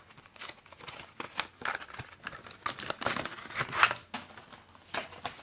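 Laptop drive parts and a thin plastic cover sheet being handled: irregular light crinkling and rustling with scattered small clicks and taps.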